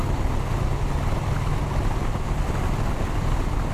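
Harley-Davidson Heritage Softail's V-twin engine running at a steady cruise, with wind rushing over the microphone.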